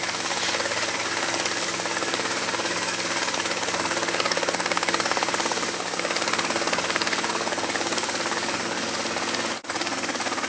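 Small helicopter flying low overhead: fast, steady rotor chop over a constant engine drone. The sound drops out for an instant about nine seconds in and cuts off abruptly near the end.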